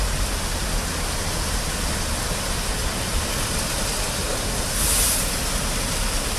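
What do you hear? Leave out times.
Automatic rollover car wash gantry running over a car: a steady mechanical drone of motors and spinning brushes with water spraying.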